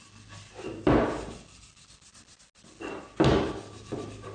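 Two faint rubbing strokes of a gloved hand on a cherry table-leg block, each a short swish that fades, the first about a second in and the second a little after three seconds.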